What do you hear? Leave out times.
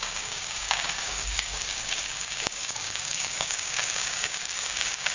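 Fish steaks shallow-frying in oil on a tawa: a steady sizzle with many small crackles. The fish is nearly cooked through.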